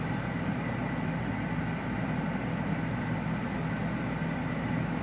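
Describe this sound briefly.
Steady low hum of a 1985 Jaguar XJS's engine and climate-control system running, heard from inside the cabin, with a faint steady whine above it.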